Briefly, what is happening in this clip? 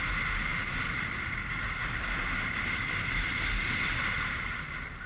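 Skis sliding and scraping over packed snow on a fast downhill run, with wind rushing over the microphone.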